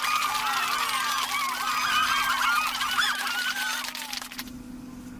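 A whiteboard being wiped clean: a dense run of squeaks from rubbing on the board's surface that stops about four and a half seconds in, over a steady low hum.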